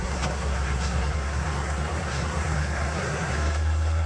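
AM General M1097A2 Humvee's 6.5-litre V8 diesel running steadily as the truck rolls through soft sand, heard from inside the cab. A few light metal-on-metal knocks come from the seat backs touching the body.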